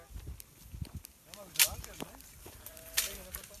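Sheep bleating under a carob tree, with a couple of sharp knocks about two seconds in from a long stick beating carob pods out of the branches.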